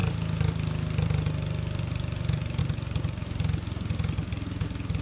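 Small vintage farm tractor engine idling steadily with a low, slightly pulsing note.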